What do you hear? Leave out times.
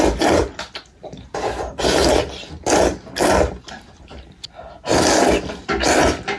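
A man slurping hand-rolled noodles in broth from a bowl.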